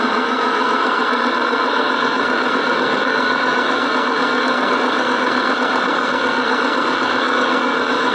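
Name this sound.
RC truck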